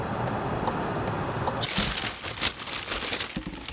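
Steady road and wind noise from inside a moving car for about two seconds, then a cut to close rustling and crackling from things handled right at the microphone.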